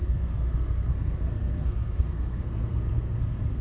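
Steady low rumble of an NJ Transit MultiLevel passenger coach running at speed, heard from inside the cabin.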